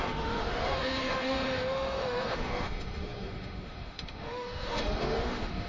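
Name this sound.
racing buggy engine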